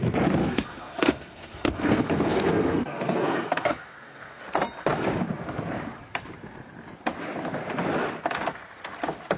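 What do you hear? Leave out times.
Skateboard rolling back and forth on a wooden mini ramp: a rumble of wheels on the wooden surface, broken by many sharp clacks and knocks as the board and trucks hit the ramp.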